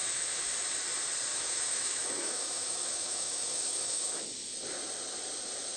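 Gravity-feed airbrush spraying white paint, a steady hiss of air from the nozzle.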